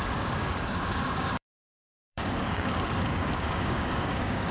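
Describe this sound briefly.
Steady road and engine noise inside the cabin of a moving Opel car at highway speed.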